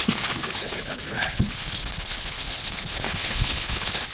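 400-grit wet sandpaper rubbed by hand back and forth over a fiberglass canoe's gelcoat: a continuous scratchy hiss, somewhat louder in the second half. This is wet sanding to polish the repaired surface before buffing.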